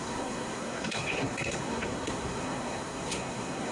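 A few light, irregular metallic clicks and taps from a wrench and socket knocking against the 3D printer's hot end as a new nozzle is tightened into the heater block.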